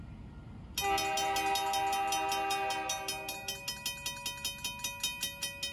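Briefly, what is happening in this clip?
Diesel locomotive air horn blowing four long, multi-note blasts for a grade crossing.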